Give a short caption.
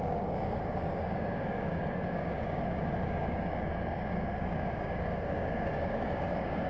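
Cabin noise of a twin-turbine BO 105 helicopter in flight: a steady loud drone of engines and rotor.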